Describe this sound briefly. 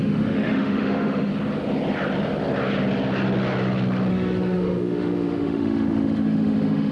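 Propeller aircraft's piston engine running steadily.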